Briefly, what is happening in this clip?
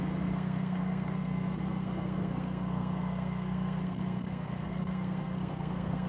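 A motor vehicle's engine running steadily with a constant low hum.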